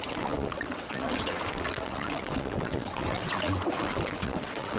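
Wind and a choppy sea slapping against the hull of a small boat at anchor, with scattered small knocks and clicks.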